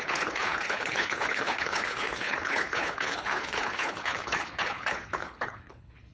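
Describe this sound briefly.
Audience applauding.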